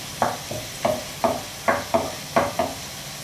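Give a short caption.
Sliced shallots frying in oil in a wok, a steady sizzle, as they turn golden.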